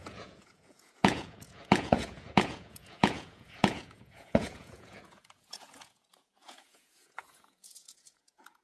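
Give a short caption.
Semi-automatic shotgun fired in rapid strings, each shot with a short echoing tail.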